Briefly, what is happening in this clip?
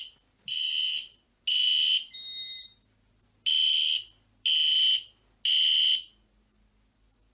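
Fire alarm horn of an Edwards (EST) Genesis horn strobe sounding the temporal-3 evacuation pattern: three short, high-pitched blasts, a pause.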